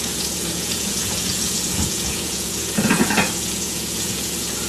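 Catfish filet frying in oil in a cast iron skillet: a steady sizzle. A short, louder clatter comes about three seconds in.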